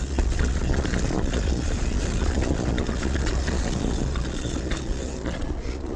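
Mountain bike rolling over rough, rocky and rooty trail: a steady low rumble on the microphone with frequent clicks, knocks and rattles from tyres and bike.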